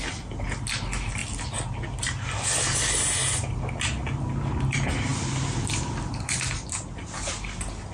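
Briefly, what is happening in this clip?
A person chewing and eating, with wet squishing mouth sounds and short clicks as fingers mix rice and curry on a steel plate.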